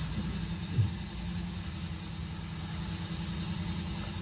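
Diesel engine of an old Dodge pickup running while it rolls coal, pouring black smoke: a steady low rumble with a high whistle that climbs slowly in pitch. A short thump about a second in.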